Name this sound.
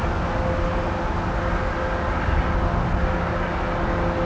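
boat engine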